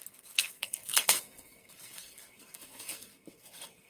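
Packaging being handled while a parcel is unpacked: sharp crinkling and rustling, loudest in a few strokes around the first second, then softer rustling.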